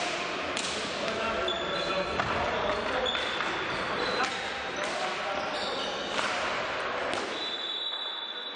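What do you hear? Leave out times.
Indoor field hockey play in a sports hall: sharp, irregular knocks of sticks striking the hard ball, each echoing in the hall, with voices calling out.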